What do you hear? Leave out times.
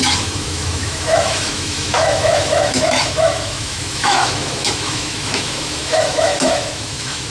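A metal spoon stirring sliced pork and liver in a frying pan, scraping and clicking irregularly against the pan over a steady sizzle of frying.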